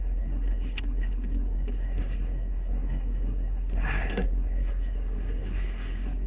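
Steady low rumble of a car idling, heard from inside the cabin. Faint eating sounds come through, and a short crinkle of a plastic bag about four seconds in.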